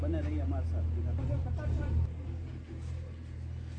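A man talking for about two seconds over a steady low rumble, then quieter, broken voice sounds with the rumble going on underneath.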